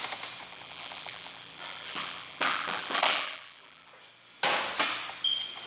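Clatter of metal cookware and lids being handled on a stove: a series of sharp knocks and scrapes, loudest in two pairs in the middle and near the end, with a brief high squeak near the end.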